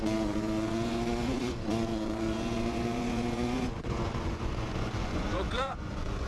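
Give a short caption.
Gas Gas EC 250 two-stroke enduro motorcycle engine under hard acceleration, its revs climbing and dropping back several times as it shifts up through the gears.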